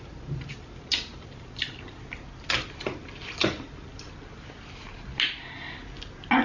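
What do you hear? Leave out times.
Close-miked eating sounds of a person chewing spicy seafood boil: scattered wet smacks and clicks of the mouth at irregular intervals.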